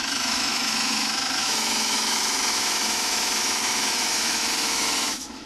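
Electric disc sander running with a molded leather piece on a plywood block pressed against the abrasive disc, a loud steady sanding noise over the motor hum. The sanding noise stops about five seconds in as the piece comes off the disc, leaving the motor running.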